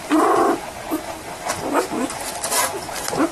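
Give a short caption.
Nearly three-week-old toy poodle puppies giving short whimpers and grunts now and then.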